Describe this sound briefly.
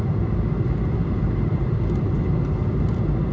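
Steady cabin noise aboard an Airbus A220-300 in its initial climb after takeoff: the rumble of its Pratt & Whitney PW1500G geared turbofans at climb power and the rush of air past the fuselage, heaviest in the low end, with a faint steady high whine.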